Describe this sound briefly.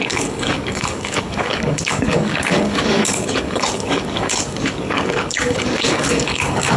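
A person chewing soft steamed vegetable momos with the mouth close to the microphone.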